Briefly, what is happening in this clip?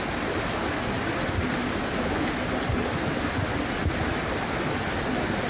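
Shallow mountain stream running over rocks: a steady rush of water.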